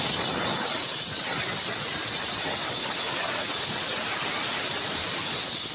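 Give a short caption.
Handheld angle grinder cutting into glazed ceramic wall tile along the joints, with a loud harsh grinding screech, to cut out wrongly laid tiles.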